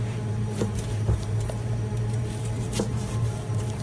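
Large butcher's knife slicing between pork ribs, the blade knocking on the wooden block a few times with short sharp taps, the clearest about three seconds in. A steady low hum runs underneath.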